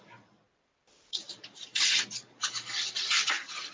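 Paper being handled close to the microphone: irregular rustling and crinkling that starts about a second in and carries on in uneven bursts.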